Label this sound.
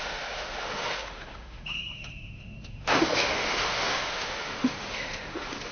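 water splashing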